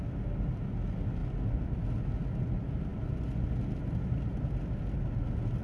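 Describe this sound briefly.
Steady road noise inside a car's cabin on a rain-soaked freeway: tyres running on wet pavement and rain on the car, a low, even rumble.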